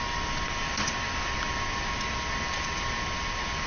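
A few scattered, faint clicks of a computer mouse and keyboard, the clearest about a second in, over faint room noise.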